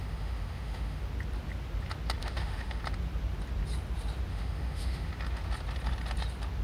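A cat crunching dry kibble: irregular small crisp clicks of chewing, in clusters, over a steady low rumble.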